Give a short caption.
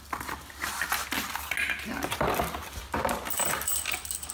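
Loose metal bolts, nuts and washers clinking and rattling as they are sorted by hand into piles.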